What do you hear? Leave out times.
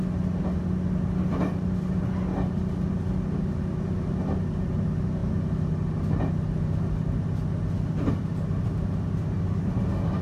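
Inside the carriage of a moving electric passenger train: a steady low rumble from the running gear.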